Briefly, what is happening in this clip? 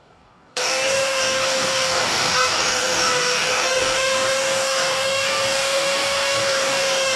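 Angle grinder running on a steel box-section beam of the stand, a steady whine whose pitch dips slightly now and then.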